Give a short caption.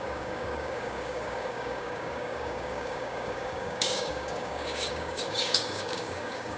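Shiitake mushroom strips deep-frying in a wok of hot oil, a steady sizzle as their water is fried out to make them crisp. Chopsticks and a wire-mesh strainer clink against the wok now and then.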